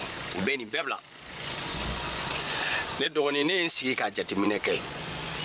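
Crickets chirring: a high, continuous trill with a fast, even pulse, running steadily under a man's voice.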